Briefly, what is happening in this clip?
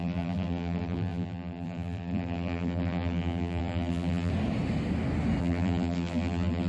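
Freight train cars rolling past close by: a loud, steady rumble of steel wheels on the rails.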